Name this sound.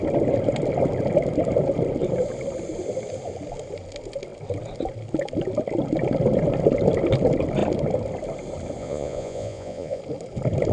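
underwater water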